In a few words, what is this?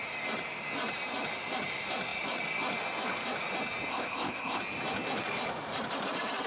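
outboard starter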